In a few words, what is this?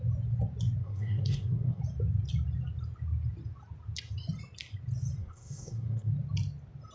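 chewing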